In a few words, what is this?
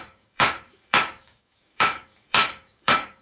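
hammer on anvil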